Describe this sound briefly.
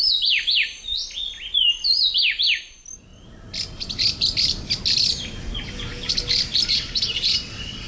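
A series of wild bird calls.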